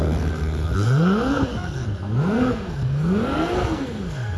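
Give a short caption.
Ferrari sports car engine revved while standing still.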